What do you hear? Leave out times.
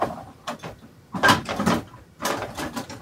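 A few faint, scattered clicks and scrapes of hands working the plastic roof of a Lionel 3665 Minuteman missile launching car, which will not close fully over the missile inside.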